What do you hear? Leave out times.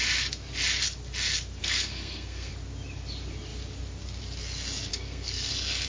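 Rockwell 6C double-edge safety razor on its level 6 plate scraping through a week's stubble under shaving lather on the neck.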